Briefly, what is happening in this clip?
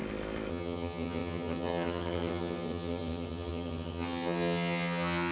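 Gas-powered ice auger engine running as it bores a hole through pond ice.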